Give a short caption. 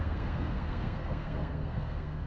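A swamp-tour boat's motor running steadily, a constant low drone, under the rush of wind and water.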